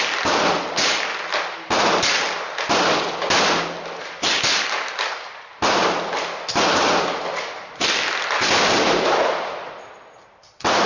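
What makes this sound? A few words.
rifle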